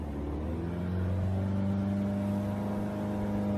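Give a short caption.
Sterndrive boat engine throttled up hard from idle.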